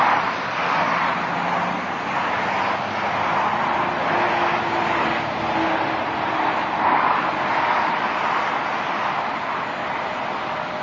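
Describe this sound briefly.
Steady rushing of motorway traffic going past, swelling and fading as vehicles pass, with a faint engine drone underneath.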